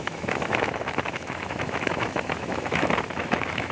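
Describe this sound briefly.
Wind buffeting the microphone over the engine and road noise of a vehicle riding along a highway.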